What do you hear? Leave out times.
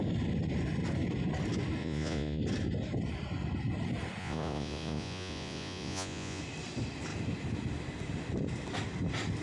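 Garib Rath Express passenger train running at speed, heard close beside the coach: a steady rumble of wheels on rail mixed with rushing air.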